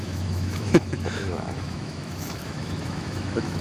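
A steady low hum with one sharp click about a second in and brief faint voices.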